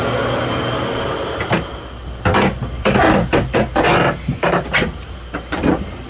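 Footsteps climbing wooden stairs onto a plank floor: an uneven run of knocks and thumps, loudest in the middle. A steady hum fades away in the first two seconds.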